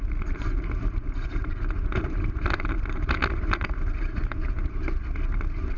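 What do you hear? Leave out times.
Longboard wheels rolling fast on asphalt: a loud, steady roar with wind buffeting the microphone.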